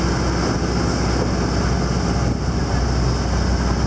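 Tractor engine running steadily as it tows the tractor bus's passenger trailer uphill, heard from the trailer as a continuous low drone.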